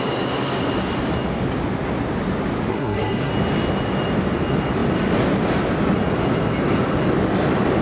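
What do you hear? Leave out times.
R142A subway train moving through the station with its wheels squealing: several steady high tones over a loud rumble.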